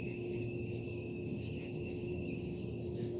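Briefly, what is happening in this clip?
Insects chirping in a steady high-pitched chorus.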